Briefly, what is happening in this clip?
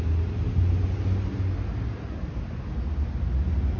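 Steady low rumble of motor vehicles.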